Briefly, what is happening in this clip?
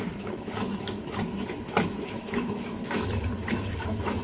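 Rhythmic squirts of milk from a cow's teats into a milk pail during hand milking, stroke after stroke without pause, over a steady low hum.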